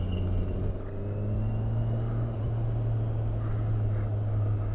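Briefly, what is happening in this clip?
Kawasaki Ninja 1000SX's inline-four engine running at town speed, heard from the rider's helmet camera over road and air noise. Its note slowly falls as the bike slows.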